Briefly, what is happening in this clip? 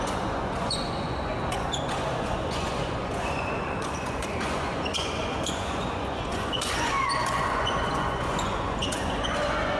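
Badminton rally.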